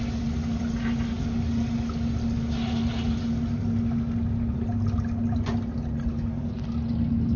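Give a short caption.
VitrA toilet bowl flushing.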